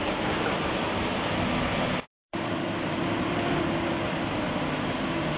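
Rushing floodwater with a JCB tracked excavator's diesel engine running steadily over it. The sound drops out completely for a moment about two seconds in, and the engine hum is stronger after that.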